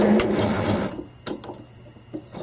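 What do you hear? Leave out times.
Mini lathe running while a 15/64-inch drill bit fed from the tailstock bores out a part held in the three-jaw chuck: a steady machine sound.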